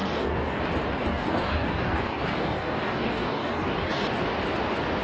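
Glacier calving: a mass of ice collapsing into the lake and the churned water surging, heard as a steady, heavy rumble with a wash of noise over it.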